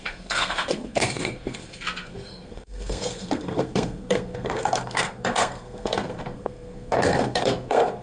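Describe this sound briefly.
Glass jars and their lids clinking and knocking on a countertop as they are picked up, set down and handled.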